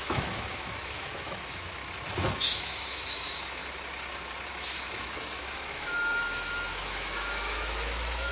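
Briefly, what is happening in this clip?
Diesel garbage truck running and backing up.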